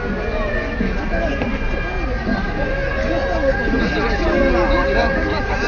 Heping Park, Shanghai - walking in the park
Various performances in the park, shǒu gǔ, Binaural recording, Zoom H6+ Soundman OKM II